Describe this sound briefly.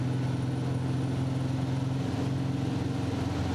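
Piston engine and propeller of a Van's RV light aircraft droning steadily, heard from inside the cockpit during aerobatic flight.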